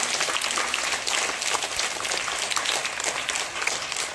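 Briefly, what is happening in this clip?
A group of young schoolchildren clapping their hands in applause: many quick, uneven claps blending into a steady patter.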